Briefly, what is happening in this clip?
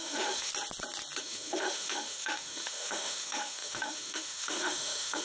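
Chopped onions sizzling in hot oil in a pan, stirred with a metal spoon that scrapes and clicks against the pan many times, irregularly.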